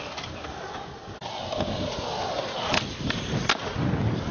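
Skateboard urethane wheels rolling over concrete in a steady rumble, with several sharp clacks of the board hitting the ground.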